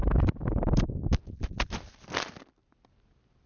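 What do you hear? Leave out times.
Foam RC plane with a GoPro on board hitting the ground.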